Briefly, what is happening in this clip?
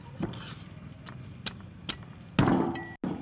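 A heavy cleaver chops through a raw stingray on a wooden chopping block: hard strikes with a short metallic ring.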